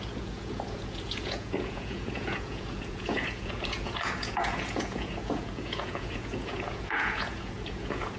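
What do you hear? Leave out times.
Scattered light taps and clinks of kitchen dishes and utensils.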